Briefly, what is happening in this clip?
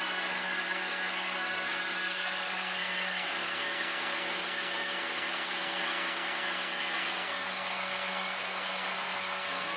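A CNC router milling wood: its Proxxon IBS/E rotary-tool spindle runs steadily as the cutter works through plywood, over the low hum of the stepper motors.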